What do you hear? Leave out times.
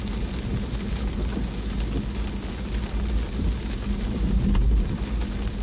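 Car driving on a wet road in the rain: steady low road and engine noise with the hiss of rain and tyres on water.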